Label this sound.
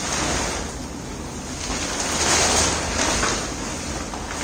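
sheet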